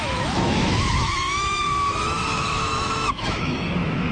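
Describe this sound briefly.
FPV freestyle quadcopter's brushless motors and propellers whining, the pitch sweeping sharply up and down with the throttle.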